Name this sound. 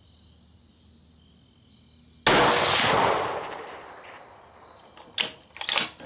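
rifle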